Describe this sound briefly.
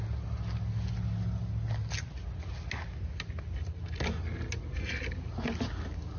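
Metal draw latches on a long Langstroth hive being pried open with a hive tool: several sharp metallic clicks and knocks.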